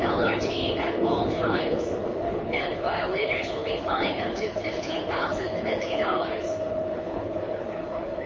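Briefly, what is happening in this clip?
Light rail tram's traction motors whining.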